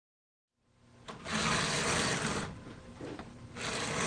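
Silence, then two bursts of a rapid rasping, rattling mechanical sound, each about a second and a half long.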